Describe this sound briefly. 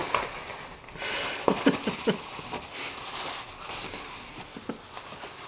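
Paper towel being rubbed over a vinyl kitchen floor.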